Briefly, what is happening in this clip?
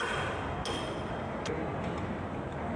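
Four sharp metallic clinks of metal parts knocking together as they are handled and fitted at the front of a tractor engine.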